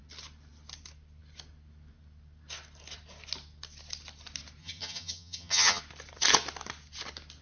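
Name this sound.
booster pack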